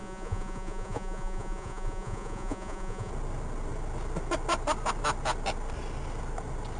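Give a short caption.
Off-road vehicle's engine and drivetrain running steadily, heard from inside the cab as it crawls along a rutted, muddy lane.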